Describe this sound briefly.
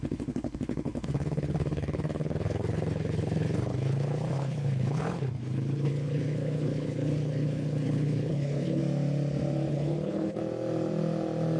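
Polaris RZR XP 1000's parallel-twin engine through an HMF dual full exhaust with quiet cores. It first runs and revs in place, the pitch climbing and falling.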